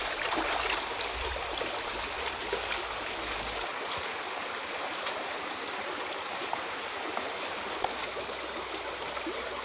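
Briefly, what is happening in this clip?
Shallow stream running over rocks, a steady rush of water. Scattered sharp clicks and knocks break it.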